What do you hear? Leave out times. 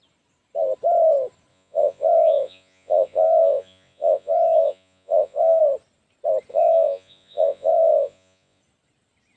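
Spotted dove cooing.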